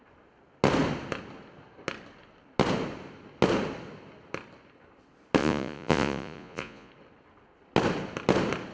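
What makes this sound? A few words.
firework cake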